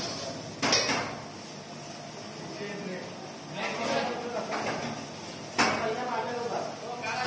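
Commercial kitchen ambience: staff talking in the background amid the clatter of steel dishes and utensils, with two sharp clanks, one about half a second in and a louder one about five and a half seconds in.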